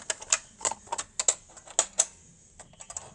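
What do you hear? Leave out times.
Irregular light clicks and taps of plastic toy dollhouse parts being handled, coming in loose clusters with short gaps between them.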